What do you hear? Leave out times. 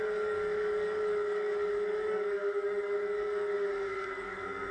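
DJI Phantom quadcopter's motors and propellers buzzing steadily in flight, heard through the GoPro mounted on the drone, with the pitch wavering slightly up and down.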